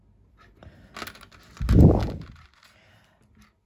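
Small plastic LEGO pieces handled and pressed together: a few light, sharp clicks, one about a second in and one near the end. The loudest sound is a dull, low noise lasting under a second about two seconds in.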